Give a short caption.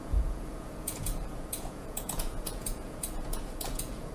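Irregular clicks of a computer mouse, some in quick runs, over a steady low rumble.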